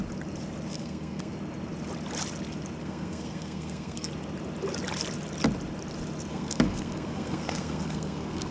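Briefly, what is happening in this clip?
Canoe being paddled.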